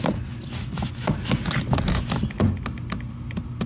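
Scattered light plastic clicks and knocks as fingers work at a Honda door's master power-window switch panel, pulling it loose from its clips in the armrest. The sharpest click comes a little past halfway.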